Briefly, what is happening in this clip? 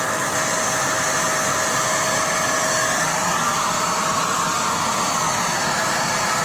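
Tacklife electric paint sprayer running continuously while spraying paint: a steady motor-and-air noise with a constant whining tone in it.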